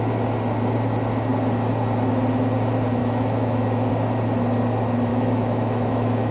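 Diesel engine of a tracked foundation drilling rig running steadily under load as the rig hoists its tool up out of the ground, a constant low drone; the deepest part of the drone fades near the end.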